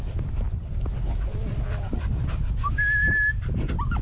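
A dog whining: a couple of short high whines and one held steady for about half a second near the end, over a steady low rumble.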